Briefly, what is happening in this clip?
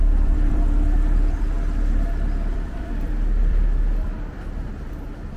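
City street traffic.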